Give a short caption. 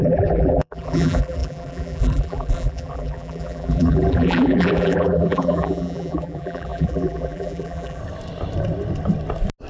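Muffled underwater sound inside a camera housing.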